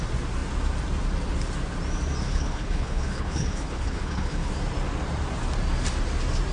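Street ambience: a steady low rumble, with a small bird giving short high chirps several times.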